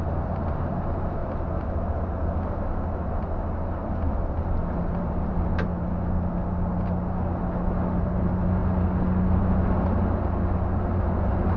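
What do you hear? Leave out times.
Scania K124 bus's diesel engine droning steadily at highway cruising speed, about 80 km/h, with tyre and road noise, heard from inside the driver's cab.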